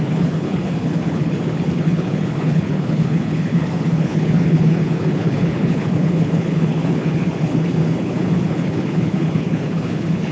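E4 series Max Shinkansen running, heard from inside the passenger cabin: a steady low rumble with no distinct events.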